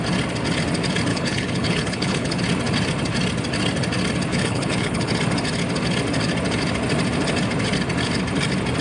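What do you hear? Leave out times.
Ford Trimotor's radial engines running steadily at idle.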